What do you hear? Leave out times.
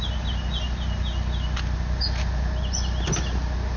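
Power liftgate of a 2017 Mercedes-Benz GLS450 opening.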